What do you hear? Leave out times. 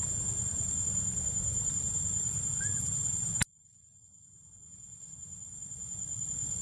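Steady high-pitched drone of insects, with a low rumble underneath.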